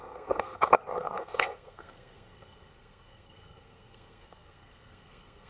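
Rustling and several sharp knocks close to the microphone for under two seconds, the sound of the camera or nearby gear being handled. After that, a faint thin steady high tone continues.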